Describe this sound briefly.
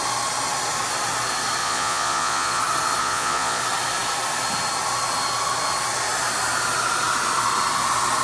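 Handheld electric paint sprayer running continuously as paint is sprayed onto a cabinet door: its motor blows air through the gun in a steady whooshing hiss with a whine.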